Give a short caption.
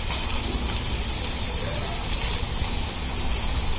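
Paratha frying in oil in a nonstick pan: a steady, soft sizzle.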